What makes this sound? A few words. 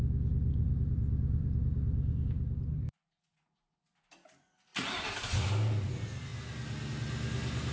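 car engine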